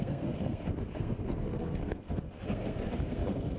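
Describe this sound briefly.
Rental go-kart engines. A kart comes past the trackside.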